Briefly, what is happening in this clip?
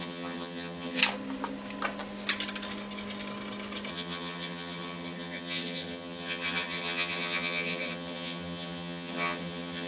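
Socket ratchet wrench clicking in rapid runs while tightening the tie-rod nuts that draw an electric motor's end covers together.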